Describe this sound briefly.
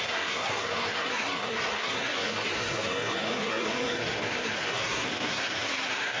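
Conehead wood chipper running under load, chipping logs and blowing the chips into a trailer: a loud, steady rush of engine and chipping noise over a low engine hum, with a thin whine that comes and goes.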